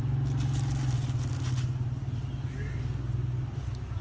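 Compressed coconut-coir pellets dropped one by one into a plastic basin of water, giving small plops and taps, over a steady low hum that is the loudest sound.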